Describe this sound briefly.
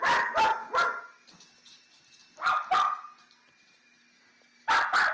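Pet dogs barking in repeated bursts of one to four barks with pauses between, excited by a toy helicopter. A faint steady high whine.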